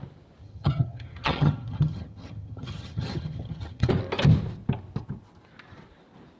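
Thumps and knocks of a boat's upholstered seat cushion and console compartment door being moved and opened by hand: a loud knock about a second in and two loud thumps close together around four seconds in, with lighter handling clicks between.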